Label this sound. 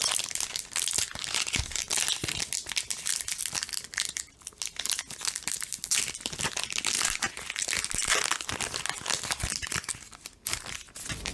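card pack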